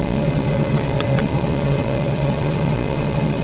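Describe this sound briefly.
Steady mechanical hum with a faint held whine, like a small motor or fan running.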